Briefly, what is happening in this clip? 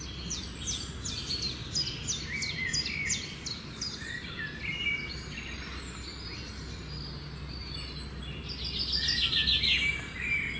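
Busy birdsong: many small birds chirping and trilling in quick, overlapping phrases, over a faint low hum.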